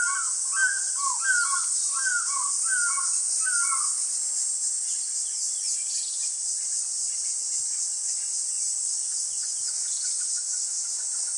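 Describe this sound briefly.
A steady high-pitched chorus of insects.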